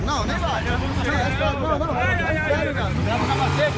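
Several men talking and calling out over one another, with a motorcycle engine running steadily underneath.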